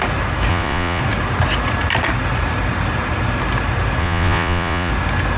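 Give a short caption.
Irregular sharp clicks of a computer mouse and keyboard being worked at a PC, some in quick little clusters, over a steady low hum and a faint steady high whine.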